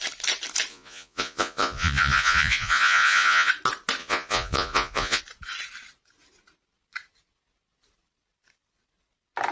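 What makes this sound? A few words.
plastic wrapping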